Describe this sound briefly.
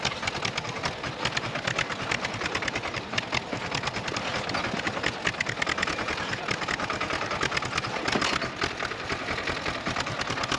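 Tractor's diesel engine running with a rapid, even clatter.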